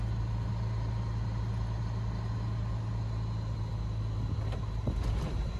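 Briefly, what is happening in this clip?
Peterbilt semi-truck's diesel engine running under way, heard from inside the cab as a steady low drone.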